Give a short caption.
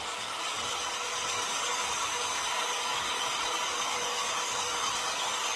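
Model diesel train running on layout track: the locomotives' motors and gearing whir steadily with the clatter of the cars on the rails.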